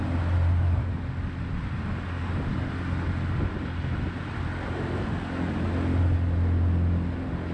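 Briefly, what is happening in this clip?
Outboard motor of a Progress motorboat running steadily under way, a constant low drone, with water rushing past the hull and wind on the microphone.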